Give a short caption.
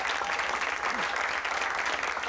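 Live theatre audience applauding steadily.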